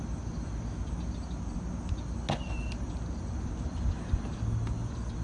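A Nerf Mega Bigshock spring-powered dart blaster fires once, a sharp snap about two seconds in, followed by a brief high whistle as the Mega dart flies.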